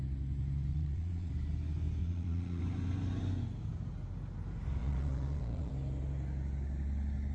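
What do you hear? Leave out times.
Road traffic.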